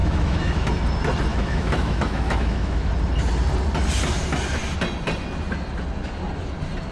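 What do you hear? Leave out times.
Freight train with several diesel locomotives passing close by, engines rumbling low and steady. Wheels click over rail joints and squeal briefly a few times.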